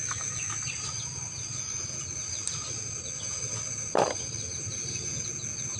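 Insects droning in one steady high-pitched tone, with a few faint bird chirps and a single sharp knock about four seconds in.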